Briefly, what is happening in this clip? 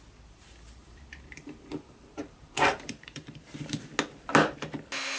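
A few light handling knocks and clicks.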